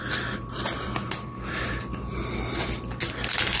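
Hands handling a stack of trading cards, then the crinkling foil wrapper of an Upper Deck fat pack: a scatter of short crackles and clicks, busier near the end.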